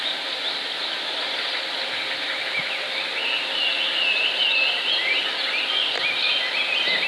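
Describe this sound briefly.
Small birds chirping and twittering, many short rapid calls coming and going, over a steady outdoor background hum.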